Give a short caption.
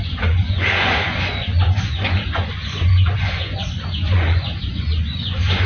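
Birds calling in short, scattered chirps, over a low pulsing rumble.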